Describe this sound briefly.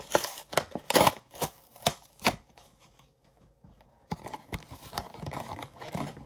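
Clear plastic blister packaging being opened and handled.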